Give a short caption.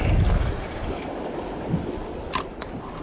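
Wind buffeting the microphone over open sea, with water lapping around a small boat.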